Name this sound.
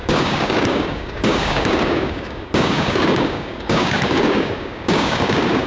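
fireworks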